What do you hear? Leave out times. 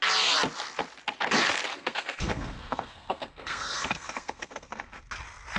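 A small-scale brushless RC car, the MJX Hyper Go, driven hard over loose gravel and sand: tyres crunching and flinging stones, with a rapid run of sharp clicks and knocks. A low rumble comes and goes in two stretches.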